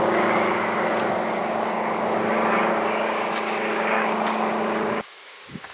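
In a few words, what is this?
engine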